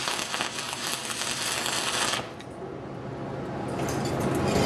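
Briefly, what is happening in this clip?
Stick-welding arc from a 6010 rod on steel pipe, crackling steadily during a downhill hot pass.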